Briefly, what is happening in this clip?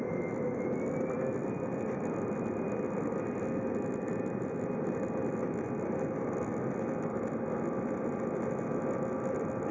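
Airbus A320 jet engines and cabin noise heard from inside the cabin while taxiing: a steady rumble with a hum.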